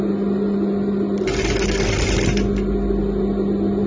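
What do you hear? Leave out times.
Industrial lockstitch sewing machine stitching braided trim onto satin.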